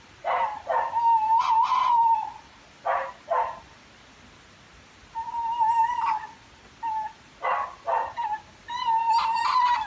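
Unidentified animal calls: a wavering, whining tone alternating with pairs of short, sharp calls, repeating every few seconds.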